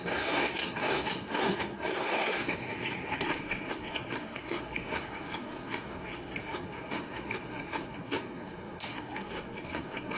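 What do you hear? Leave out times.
Close-miked eating of spicy cold noodles with young radish kimchi (yeolmu bibim-myeon).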